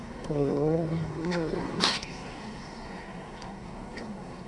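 A stray cat gives one low, wavering, drawn-out meow lasting under two seconds. It is followed by a single sharp click about two seconds in.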